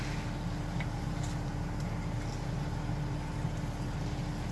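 Concrete mixer truck's diesel engine running steadily, a constant low hum.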